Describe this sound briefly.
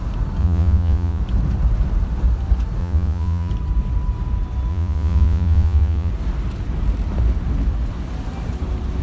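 Low rumble of a vehicle driving up a rough mountain road, heard from inside the cabin, with wind buffeting the microphone.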